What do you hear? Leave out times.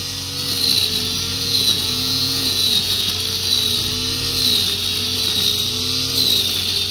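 Homemade grass trimmer made from a metal-cutting grinder with lengths of clutch and brake cable as the cutting line, running steadily through tall grass. Its motor whine wavers up and down in pitch as the cable strands bite into the grass.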